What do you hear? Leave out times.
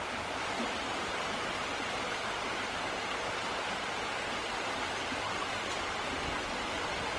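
Shallow rocky creek flowing over stones: a steady, even rush of water.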